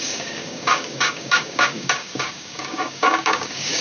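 Felt-tip pen colouring in on paper: faint, irregular short scratchy strokes, some in quick runs.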